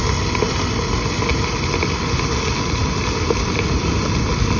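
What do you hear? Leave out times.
Metal clinks and clanks as a cast iron pot is handled with a wire lid lifter and set on a wire grill grate over a small wood-burning stove, over a steady low rumble.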